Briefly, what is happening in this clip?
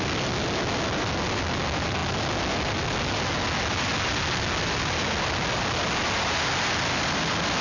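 RS-25 liquid-hydrogen/liquid-oxygen rocket engine, a former space shuttle main engine, firing on a test stand with a steady, loud, unbroken roar.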